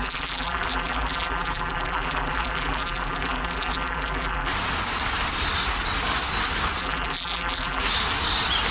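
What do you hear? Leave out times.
Steady rain falling.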